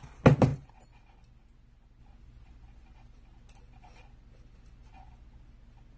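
A sharp double thump about half a second in, as of something knocked or set down hard. After it come faint rustling and light ticks of glitter ribbon being handled.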